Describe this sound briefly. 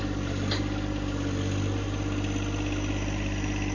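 John Deere 2025R compact tractor's three-cylinder diesel engine running steadily while the tractor is driven with its front-loader log grapple.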